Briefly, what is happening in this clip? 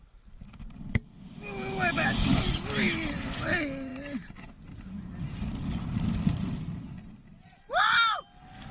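A man yelling and screaming in free fall on a bungee jump, over loud rushing wind buffeting the camera microphone.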